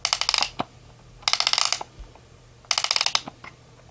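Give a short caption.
Mechanical ratcheting clicks.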